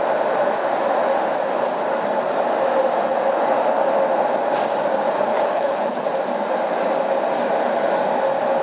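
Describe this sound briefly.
Rail-guided public lift car of the Via Balbi–Corso Dogali ascensore travelling along its track through the tunnel: a steady running noise with a constant hum.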